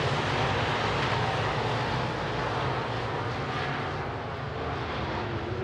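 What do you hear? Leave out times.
A pack of dirt modified race cars running hard around a dirt oval, engines at high revs swelling and fading as the cars pass.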